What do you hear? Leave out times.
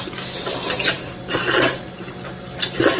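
Close-up mukbang eating sounds: short slurps and crisp chewing of leafy greens and noodles eaten with chopsticks, coming in a few separate bursts.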